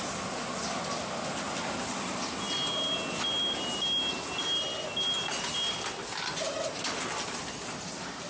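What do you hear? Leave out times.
HM-ZD350D automatic rigid box making machine line running: a steady mechanical din with frequent clicks and knocks from its moving parts.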